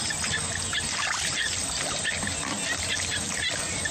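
Hands groping in shallow mud and water, making faint scattered squelches and small splashes.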